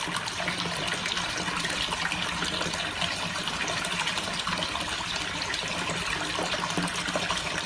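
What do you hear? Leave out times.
Koi pond water splashing and trickling steadily, with a constant low hum underneath.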